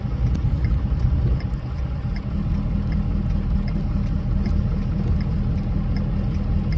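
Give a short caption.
Motor vehicle engines and road noise on snow-covered roads: a steady low engine drone that changes at two cuts.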